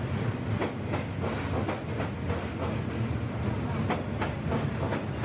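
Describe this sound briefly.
Diesel-hauled passenger train passing close by on the street track, with a steady rumble and repeated clickety-clack of the wheels over the rail joints.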